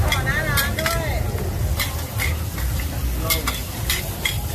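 Metal spatula and ladle scraping and clacking on a large flat griddle as mussel omelettes (hoi tod) sizzle in oil, with quick irregular scrapes throughout.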